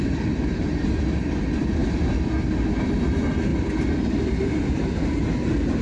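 Freight train cars, a run of hopper cars, rolling past: a steady loud rumble of steel wheels on the rails.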